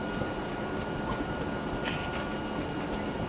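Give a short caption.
Passenger express coach rolling slowly into a station: a steady rumble with a few sharp knocks and clanks.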